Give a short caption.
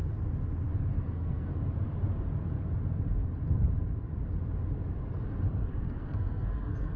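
Steady road and engine noise heard inside the cabin of a car travelling at motorway speed, with a constant low hum.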